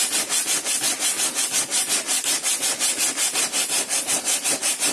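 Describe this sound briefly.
Sandpaper, held in a cloth, rubbed quickly back and forth over the wooden planking of a model ship hull.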